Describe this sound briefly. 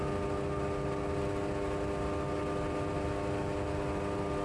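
Boeing 737 Classic full flight simulator: a steady hum of the simulated jet engines.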